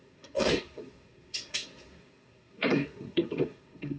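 Sharp plastic clicks and knocks from hands working the underside of a Mustang GT's hood, pressing push-pin retainers back into the hood insulator: a louder scuff about half a second in, two quick clicks, then a cluster of knocks near the end.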